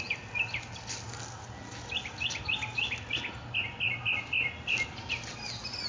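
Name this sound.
bird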